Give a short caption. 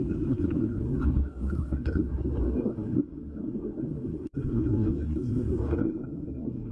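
Underwater cutting torch burning, heard underwater: a loud, steady rumbling gurgle of gas bubbles around the cut.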